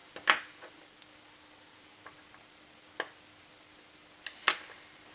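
A few small, sharp, irregular clicks from handling the watch movement and its calendar parts at the bench, the loudest about half a second in and another near the end, over near silence with a faint steady hum.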